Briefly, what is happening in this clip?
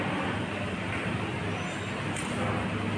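Steady background din of a busy restaurant dining room, with faint voices murmuring underneath.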